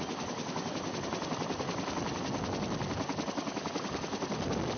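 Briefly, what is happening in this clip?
Military helicopter running: rapid rotor blade chop over the turbine, steady and loud.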